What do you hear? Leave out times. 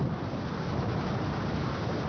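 Strong dust-storm wind buffeting the microphone: a steady, dense rush of noise with no let-up.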